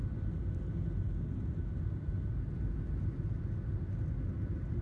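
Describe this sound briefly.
Boeing 737-700 in its takeoff roll, heard from the cabin by the wing: the CFM56-7B engines at takeoff thrust give a steady loud rumble with a faint steady whine over it.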